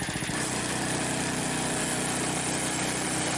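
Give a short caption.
Frontier OS23 portable band sawmill's small gasoline engine running steadily with its new band blade turning.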